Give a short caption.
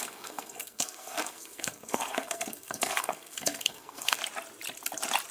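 Hands mixing pieces of fish into a wet spice paste in a steel bowl: a run of short, irregular wet squelches and smacks.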